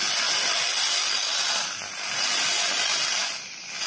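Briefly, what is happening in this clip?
Handheld fiber laser cleaning head ablating rust from a steel plate: a loud hiss in three spells.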